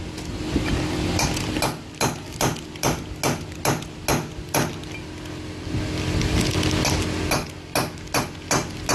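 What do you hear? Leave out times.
Hammer striking a steel drift to drive a valve guide into a Honda Shine's cylinder head.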